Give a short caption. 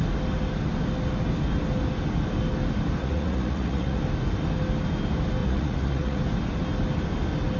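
Steady airliner cabin noise: a deep, even rush with a faint steady hum running through it.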